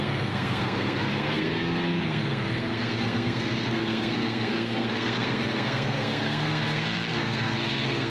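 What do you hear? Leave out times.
Unlimited hydroplane racing boats at full speed, their engines sounding like aircraft, with a loud wash of spray; the engine pitch rises and falls as boats pass.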